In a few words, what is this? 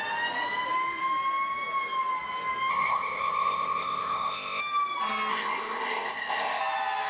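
siren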